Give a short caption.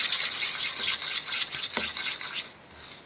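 A pink stick scraping quickly and repeatedly around a bowl, stirring glue, glitter and detergent as the slime begins to form.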